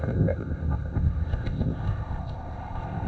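Steady low outdoor rumble picked up by a wired earphone microphone, with a few short clicks right at the start.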